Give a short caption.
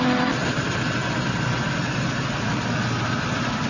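Claas Jaguar 870 self-propelled forage harvester working under load, chopping maize.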